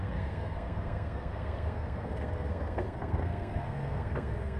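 Rotax Max 125 cc single-cylinder two-stroke kart engine idling steadily with a low rumble, with one light knock about three seconds in.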